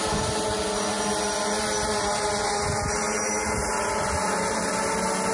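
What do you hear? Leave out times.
A steady droning hum with several held pitches, unchanging throughout.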